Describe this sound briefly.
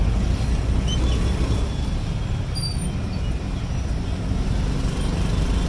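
Auto-rickshaw engine running steadily in slow, dense traffic, with the drone of surrounding motorcycles and cars. A few short, high horn beeps sound.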